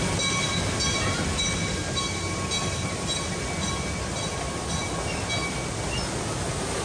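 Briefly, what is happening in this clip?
Amusement-park mine train rolling along its track with a steady low rumble.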